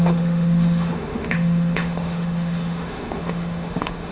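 A cat chewing a mouse, with a few sharp crunches of small bones snapping, the loudest about three and a half seconds in.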